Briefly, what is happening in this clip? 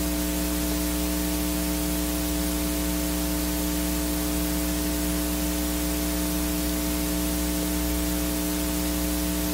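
Steady electrical hum with hiss: the microphone line's noise floor, with no other sound.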